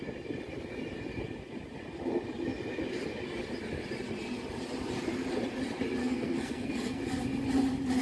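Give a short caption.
Enterprise push-pull passenger train running through the station without stopping: a long rumble of wheels on rail with clicking over the rail joints as the carriages pass.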